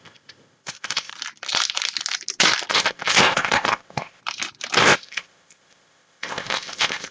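Foil wrapper of a 2012 Panini Contenders football card pack being torn open and crinkled by hand, in irregular crackling bursts. The loudest tearing comes about two and a half to three and a half seconds in, with a brief pause and a softer crinkle later.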